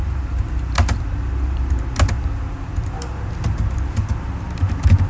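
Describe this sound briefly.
Computer keyboard typing.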